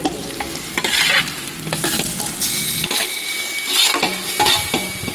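Raw chicken pieces scraped with a metal spoon off an aluminium plate into a pot of hot oil, sizzling in bursts as they land, with clinks and scrapes of the spoon against the metal plate and pot.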